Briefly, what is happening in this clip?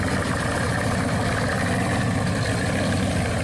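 Supercharged engine of a 1967 Dodge Dart Swinger running steadily near idle as the car rolls slowly along, without hard revving.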